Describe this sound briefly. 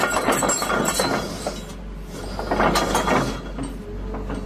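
Kobelco SK125SR hydraulic excavator running as it swings and works its boom, arm and bucket. The engine hums steadily under a stream of metal clanking and rattling from the machine.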